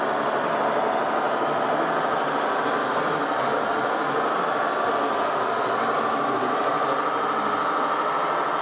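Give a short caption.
Radio-controlled model trucks and construction machines running, a steady mechanical whine of small motors with several wavering pitches over one another.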